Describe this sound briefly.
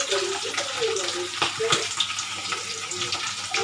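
Sliced onions frying in oil in a steel kadai, with a steady sizzle.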